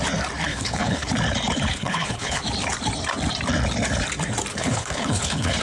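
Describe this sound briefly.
American pit bull licking and slurping yogurt from a small plastic cup: an irregular run of quick, wet licks and smacks.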